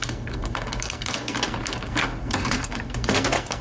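A foil-and-plastic zip-lock pouch being rummaged through: dense, irregular crinkles and clicks.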